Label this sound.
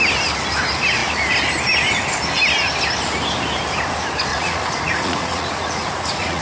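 cow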